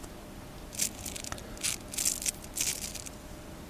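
A few short, crisp rustles from something being handled at the painting table, starting about a second in and bunching together in the middle.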